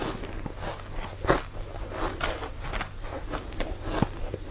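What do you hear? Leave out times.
Close-up biting and chewing of crunchy purple cubes: a run of crisp crunches and clicks, with several louder bouts of crunching, over a steady low hum.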